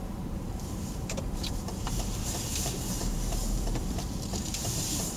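Hummer H2 rolling slowly along a street, heard from inside: a steady low engine and road rumble, with a hiss that swells over the middle few seconds and a few light clicks.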